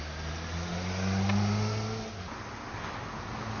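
Motorcycle engine accelerating past. Its pitch rises slightly and it is loudest about halfway through, then fades away.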